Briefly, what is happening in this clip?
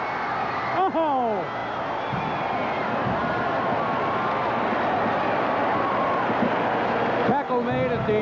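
Stadium crowd cheering steadily at a long gain in a college football game.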